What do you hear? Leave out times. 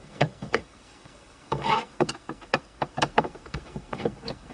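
Runs of sharp clicks and ticks from a screwdriver and the plastic dashboard trim as the self-tapping screws holding the glove box are undone, with pauses between the runs.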